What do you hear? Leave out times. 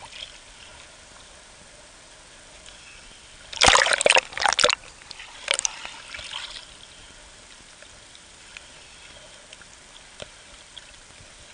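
Sea water lapping and sloshing against an action camera's waterproof housing at the surface.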